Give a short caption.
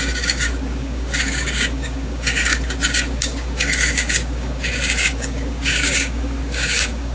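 Zucchini being twisted by hand against the fine blade of a handheld spiral slicer.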